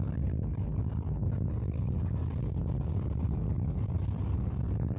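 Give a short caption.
Car driving at steady highway speed: a constant low rumble of engine and tyre noise.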